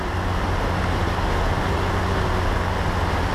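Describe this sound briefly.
Light single-engine aircraft's piston engine and propeller running steadily at high power, heard close from a camera on the airplane.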